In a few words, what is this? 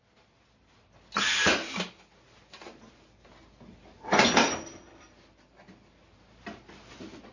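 nail gun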